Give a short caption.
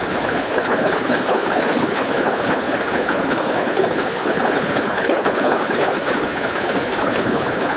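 Steady rushing, hissing water noise from the pole-and-line fishing boat's side spray jets showering the sea, mixed with water rushing along the hull. It keeps an even level throughout, with no separate knocks or splashes standing out.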